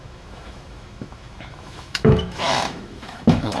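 Footsteps and knocks on bare wooden motorhome entry steps: a sharp thump a little over two seconds in, a short shuffling rustle, then more knocks near the end.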